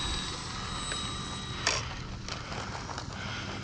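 Electric motor and propeller of an RC trainer plane sitting on the ground, giving a high whine that dies away in the first half second. After that, wind rumbles on the microphone, with one sharp click about two seconds in.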